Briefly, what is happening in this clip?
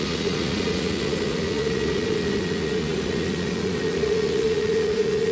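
Airbus A320neo-family airliner's CFM LEAP-1A turbofan engines running at taxi idle as it rolls past.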